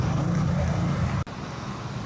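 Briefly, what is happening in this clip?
Road traffic passing on a wet street.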